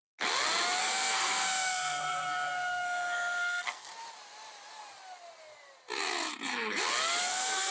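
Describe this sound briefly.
DeWalt DWD520 corded hammer drill boring into a concrete cinder block with a 5/32-inch masonry bit, in two runs. Each time.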